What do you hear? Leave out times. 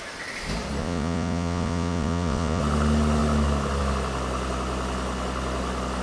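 Mercedes-AMG C43's twin-turbo V6 through an Fi Exhaust downpipe and valvetronic cat-back exhaust.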